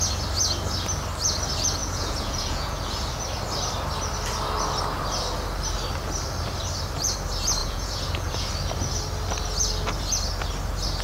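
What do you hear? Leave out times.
Rural outdoor ambience.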